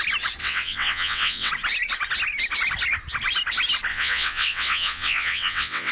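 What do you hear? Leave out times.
Dense, continuous chattering and chirping of many bulbuls, yellow-vented bulbuls and sooty-headed bulbuls, calling over one another without a break: a lure recording for attracting wild bulbuls.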